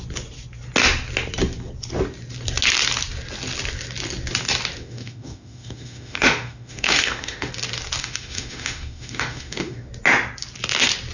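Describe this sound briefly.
Hands crushing blocks of plain gym chalk over a tub of loose chalk powder, the chalk crunching and crumbling as it breaks.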